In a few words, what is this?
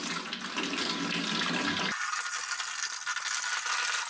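pouring water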